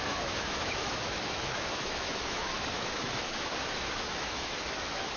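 Steady rushing water noise, slowly fading.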